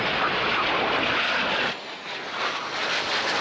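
Jet noise from A-4 Skyhawk jets flying past, a steady rushing noise. About halfway through it drops and changes abruptly at a cut, then goes on as the four-jet formation passes.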